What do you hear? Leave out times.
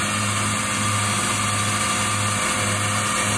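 John Deere Grasshopper 2780 self-propelled mower running steadily while mowing grass seed, its engine hum with an even low pulse and a broad hiss from the machine.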